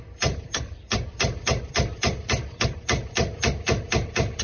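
Light hammer tapping a pin punch in quick, even strikes, about three to four a second, driving a pin into the gear shift lever on the steering column.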